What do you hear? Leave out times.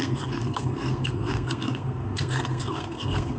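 Metal spoon scraping and crunching through crisp freezer frost, in several bursts of crackly scraping, with a steady low hum underneath.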